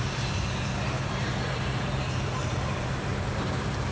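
Steady low background hum with a faint noisy wash, unchanging throughout.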